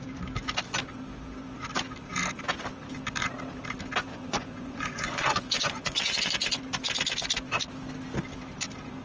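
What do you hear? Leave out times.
Small metal tools handling wires and parts inside an opened wah pedal while soldering: irregular light clicks, taps and short rattles, over a faint steady hum.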